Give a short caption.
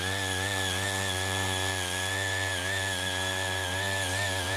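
Small engine of a CHING YEE CY80 mini walk-behind cultivator running steadily as its rotary tines till and weed the soil, its pitch wavering slightly.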